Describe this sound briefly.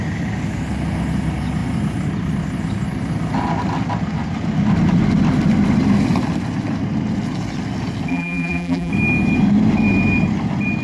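Hidromek K4 backhoe loader's diesel engine working under load.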